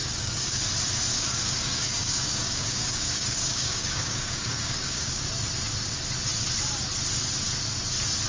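Airless spray gun spraying paint onto a steel ship's hull: a steady hiss over a steady low machine hum.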